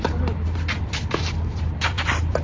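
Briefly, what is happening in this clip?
Tennis ball struck by rackets in a rally: sharp pops.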